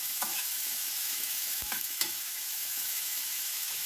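Food sizzling as it fries in a pan, a steady hiss with a few sharp clicks.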